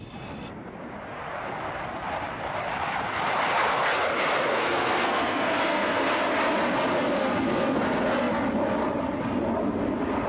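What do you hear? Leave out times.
Single turbofan jet engine of a Mirage 2000 whining steadily during its takeoff roll.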